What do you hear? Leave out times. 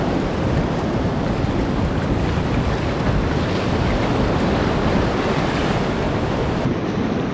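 Wind buffeting the microphone and water rushing along the hull of a Hobie Tandem Island sailing kayak as it crosses a surf bar.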